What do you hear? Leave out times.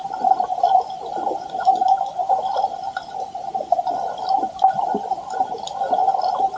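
Underwater sound picked up by a submerged camera: muffled water noise that swells and fades.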